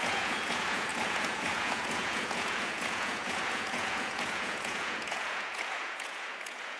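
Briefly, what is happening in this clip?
Audience applauding steadily.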